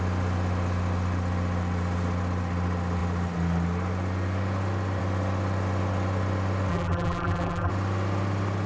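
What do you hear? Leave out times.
An old lorry's engine idling with a steady, even low hum.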